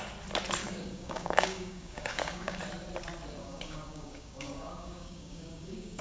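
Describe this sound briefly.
Plastic balls knocking and rattling in the tracks of a plastic tower-of-tracks cat toy as kittens bat at them.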